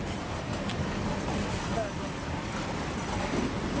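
Steady street traffic noise, with a tram drawing up on the rails near the end, and a few short squeaks.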